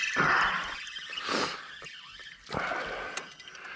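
A small hooked bass splashing at the surface as it is reeled in to the boat, heard as a few short, irregular splashy bursts.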